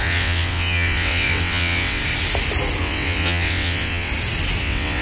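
Marinated chicken pieces frying in hot oil in a pan over an outdoor fire, a steady sizzling hiss, with one light click about three and a half seconds in.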